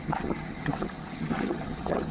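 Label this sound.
footsteps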